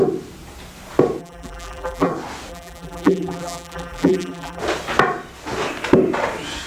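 Wooden pestle pounding in a mortar: a dull wooden thud about once a second, eight strokes in all.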